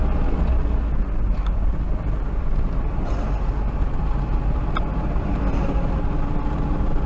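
Steady low rumble of a car driving, its engine and road noise picked up inside the cabin by a dashboard camera, with a couple of faint ticks.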